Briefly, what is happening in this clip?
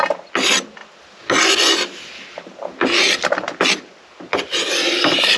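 Chef's knife cutting a potato on a bamboo cutting board.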